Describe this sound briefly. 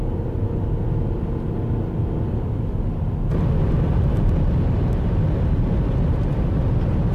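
A car driving along a highway: steady low road and engine rumble.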